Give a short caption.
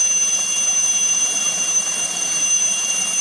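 Helicopter in flight: a steady rushing engine and rotor noise with a constant high-pitched whine.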